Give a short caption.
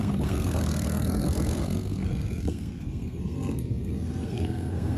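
Kawasaki KLX110 pit bikes' small single-cylinder four-stroke engines revving hard as they race past. The pitch rises and falls with the throttle through the turns.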